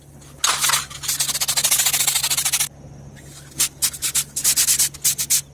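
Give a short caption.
Aerosol can of red oxide primer being worked and sprayed.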